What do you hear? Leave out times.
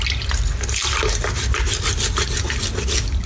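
Rubber-gloved hands washing greasy metal drill press parts in a bucket of warm water and degreaser: sloshing and dripping water, with an occasional knock of metal.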